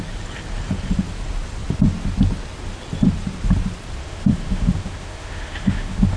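Irregular low thumps and knocks on an aluminium fishing boat's hull, about one or two a second, some with a sharper click.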